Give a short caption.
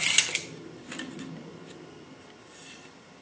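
Small hand-handling sounds: intermittent short scrapes and rubs with a few sharp clicks.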